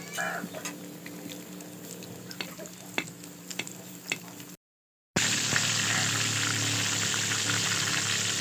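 Battered fish pieces deep-frying in oil in an iron karahi, sizzling, with a slotted spoon clicking against the pan now and then. About halfway through the sound drops out for a moment, then the sizzling comes back louder and denser.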